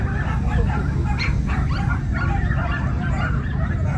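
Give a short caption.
Many dogs barking at once, a dense, continuous chorus of overlapping barks with no single dog standing out, over a steady low rumble.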